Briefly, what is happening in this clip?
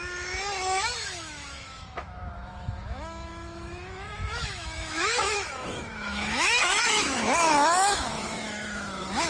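Radio-controlled off-road cars' electric motors whining.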